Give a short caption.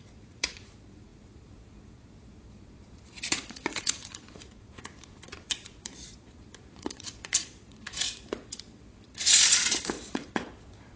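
Small plastic beads and charms poured and dropped into a glass dish of clear slime, clicking and rattling in short bursts with pauses between.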